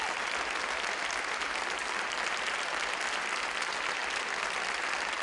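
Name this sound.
audience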